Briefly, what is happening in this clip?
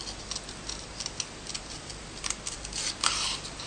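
Scissors snipping through cardstock, cutting a stamped flower out by hand: faint, irregular short snips with brief pauses between them.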